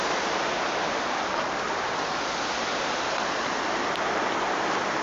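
Steady rush of water spilling over a low weir, with two faint clicks a little past the middle.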